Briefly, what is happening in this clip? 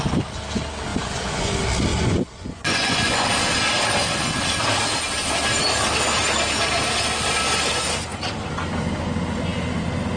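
Keihatsu 921C 20-ton hydraulic crawler excavator at work: its diesel engine running steadily under load while the bucket drags and scrapes across gravel, with rattling and clanking from the machine and stones.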